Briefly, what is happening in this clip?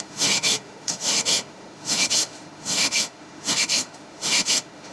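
Hands pressing and rolling rice-flour dough into thin chushi pitha strands on a floured wooden board.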